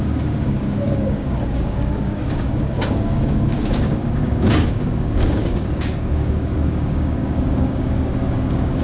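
MAN Lion's City CNG city bus's natural-gas engine running as the bus pulls up a ramp, heard from inside the cab. A few sharp clicks come through in the middle.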